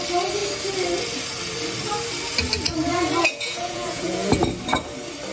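Chicken sizzling as it fries in sauce in a skillet, a steady hiss, with a metal spoon clinking against the pan and bowl several times.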